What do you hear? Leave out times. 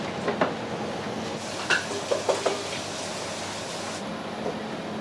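Metal baking trays and kitchen utensils clinking and knocking now and then over a steady kitchen hiss, as baking trays are loaded into an oven.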